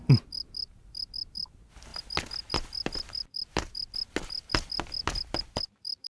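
Crickets chirping, a short high chirp repeated a few times a second, with footsteps on a stone path from about two seconds in. Everything cuts off shortly before the end.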